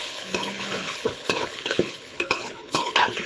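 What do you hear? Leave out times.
Snail meat and onions sizzling in hot oil in a metal pot while a metal spoon stirs and scrapes against the pot.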